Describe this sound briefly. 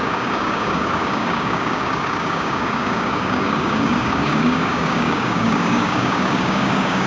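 Diesel engines of heavy fire trucks running in the street.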